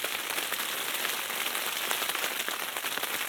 The rain knocks on the roof of the tent, White Sea, Russia - The rain knocks on the roof of the tent
The rain knocks on the roof of the tent.
Стук дождя по крыше палатки.